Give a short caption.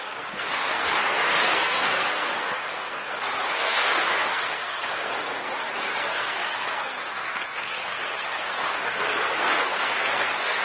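Small waves washing in on a shingle beach.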